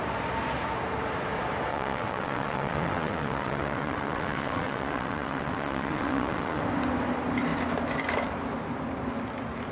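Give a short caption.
Steady rushing noise of wind and rolling tyres while moving along a freshly asphalted road.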